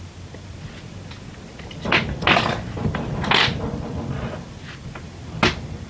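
Light clacks of a pair of metal-framed glasses and clip-on sunglass lenses being set down on a wooden floor: two quick ones, a louder one just after, and a single click near the end.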